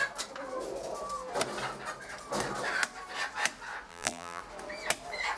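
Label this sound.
cleaver chopping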